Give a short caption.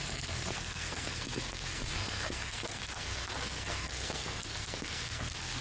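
Steady rain falling, with many separate drops ticking close by and a few louder drop hits.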